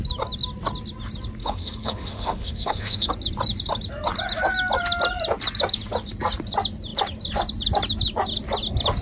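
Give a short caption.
Desi hen clucking over and over while her small chicks peep in high thin chirps.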